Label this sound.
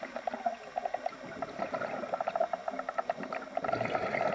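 underwater clicks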